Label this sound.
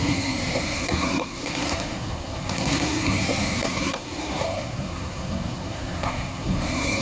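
electric motor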